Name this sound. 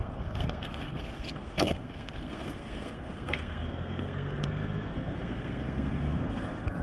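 car engine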